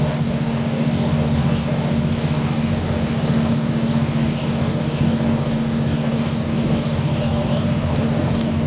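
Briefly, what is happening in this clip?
Ferry engine running at a steady pitch: an unchanging low hum, with an even hiss of water and wind over it.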